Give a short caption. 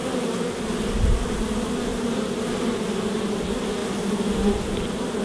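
Many honey bees buzzing at a hive entrance, a steady, even hum.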